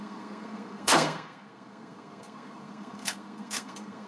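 A single rifle shot from a scoped, bipod-mounted rifle about half a second in, echoing off the walls of an indoor range. Three short metallic clicks follow about two to three seconds later as the rifle's action is handled.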